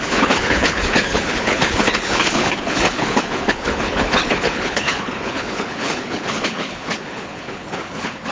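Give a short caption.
Passenger cars of a steam excursion train rolling past, their wheels clicking over the rail joints, the sound fading steadily as the last car moves away.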